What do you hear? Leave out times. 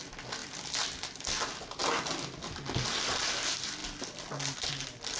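2020 Bowman baseball trading cards being flipped and slid one at a time off a stack by hand, with a foil pack wrapper crinkling. The sound is soft and comes as a long run of irregular rustles and light card slaps.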